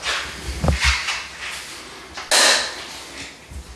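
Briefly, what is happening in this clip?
Handling and movement noise: soft rustles and a few low thuds.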